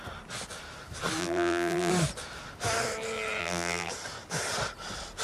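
A badly wounded man groaning in pain, two long low moans each falling slightly at the end, with ragged heavy breaths between them.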